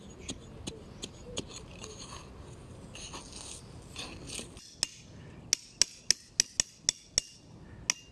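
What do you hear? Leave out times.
A small hatchet chopping and scraping into ash and sandy soil in an old fire pit, with repeated short strikes.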